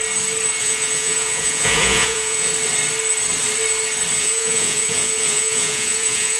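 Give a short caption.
Cordless drill spinning a wire brush against the rusty steel floor of a school bus: a steady high motor whine with scratchy grinding that swells each time the brush is pressed into the rust.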